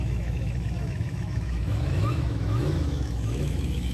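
Car engine running loudly, revving up and down briefly about two seconds in.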